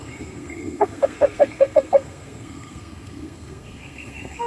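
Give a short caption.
Chickens clucking: hens and roosters give bursts of rapid clucks, with two longer drawn-out calls.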